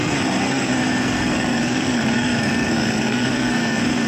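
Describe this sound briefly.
Small two-stroke chainsaw engine running.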